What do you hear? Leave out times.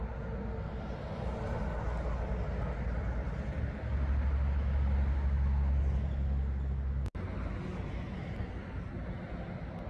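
Heavy trucks driving past on a road.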